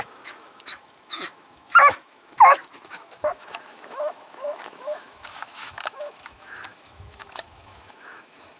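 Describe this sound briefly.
Hunting dog barking on a hare hunt: a quick run of about ten sharp barks.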